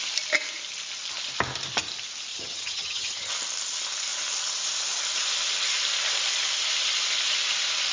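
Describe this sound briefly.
Ground beef sizzling as it browns in a cast-iron skillet.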